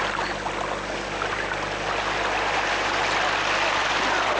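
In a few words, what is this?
waves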